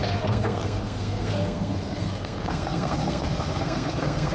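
Steady low hum and hiss of kitchen background noise, with a couple of light knocks in the first second.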